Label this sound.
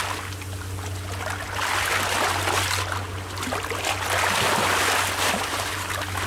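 waves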